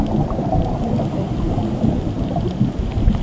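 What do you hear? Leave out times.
Scuba diver's exhaled bubbles from the regulator, heard underwater.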